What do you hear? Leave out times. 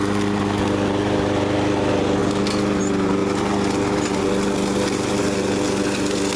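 Troy-Bilt TB360 walk-behind lawn mower running steadily while side-discharging, its blade chopping through dry leaves, pine cones and twigs.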